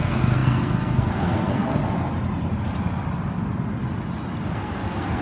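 A vehicle engine running steadily, a low, even rumble.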